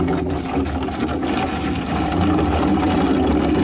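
Liquid pouring steadily from a plastic bag into a glass jar of mixed drinks.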